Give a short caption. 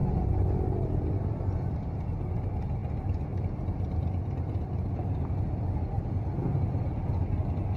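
Several motorcycle engines running at a crawl in dense, slow-moving motorcycle traffic, the rider's own BMW R 1200 RT boxer twin among them.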